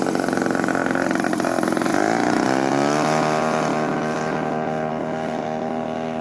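DLE 55 single-cylinder two-stroke petrol engine on a large radio-controlled Tiger Moth biplane, run up to full throttle for the takeoff roll. The engine note rises about two seconds in, then holds steady and loud as the model lifts off.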